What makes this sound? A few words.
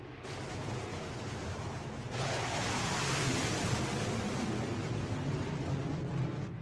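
aircraft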